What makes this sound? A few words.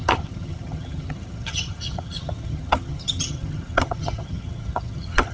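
knife chopping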